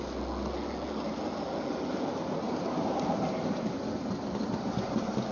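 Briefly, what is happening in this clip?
Fleischmann H0 model class 151 locomotive with its round motor running steadily as it hauls freight wagons over the track, a typical Fleischmann purr.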